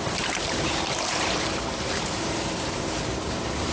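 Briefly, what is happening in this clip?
Water lapping against a canoe.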